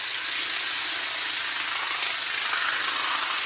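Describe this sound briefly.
Vintage Santa Fe electric toy train, a locomotive hauling five cars around an oval of plastic-roadbed track, running steadily with a buzzing motor and rattling wheel clatter.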